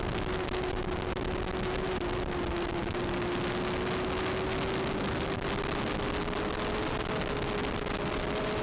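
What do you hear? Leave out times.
Onboard sound of a racing Yamaha FZR400's inline-four engine held at high revs.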